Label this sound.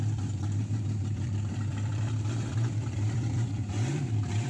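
car engine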